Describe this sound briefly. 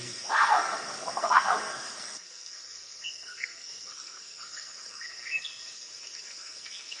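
Forest ambience.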